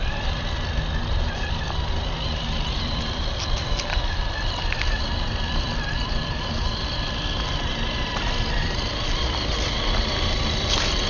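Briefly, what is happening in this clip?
Traxxas TRX-4 Sport RC crawler driving on a trail: the steady whine of its brushed electric motor and gears, with scattered clicks and crackles of tyres over dirt and stones and a constant low rumble.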